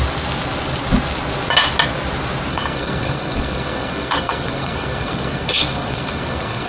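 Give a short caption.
Fried rice sizzling in a wok over a gas wok burner, with a steady low rushing underneath.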